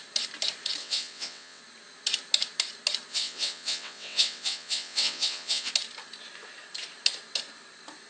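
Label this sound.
vegetable peeler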